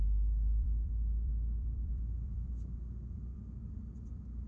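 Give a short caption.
Car engine and road noise heard from inside a moving car through a phone's microphone.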